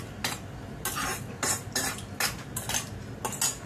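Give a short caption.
Metal tempering ladle and dishes clinking.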